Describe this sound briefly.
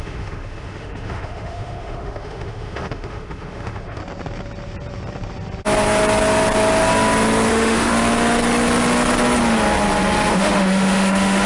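Mazda Miata's four-cylinder engine pulling at high revs, heard from inside the cabin.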